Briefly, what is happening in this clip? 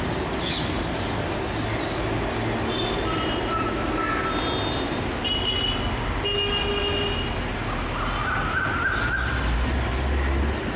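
Steady urban background rumble with short, high bird chirps scattered through it, often in runs of two or three quick notes.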